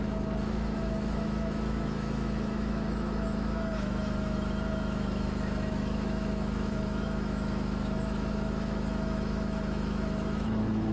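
Commercial lawn mower engine running steadily under load while cutting grass. The engine note shifts slightly near the end.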